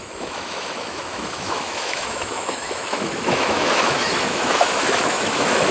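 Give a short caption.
Muddy water churning and splashing as bottlenose dolphins charge up onto a creek bank, strand-feeding by driving mullet out of the water.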